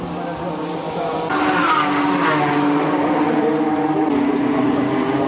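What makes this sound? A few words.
race car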